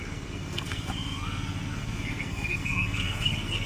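Outdoor pond-side ambience: a bird gives short rising-and-falling whistles about every one and a half seconds over a steady high insect-like drone and a low hum. A couple of sharp knocks come about a second in, as the caught fish goes into a plastic bucket of water.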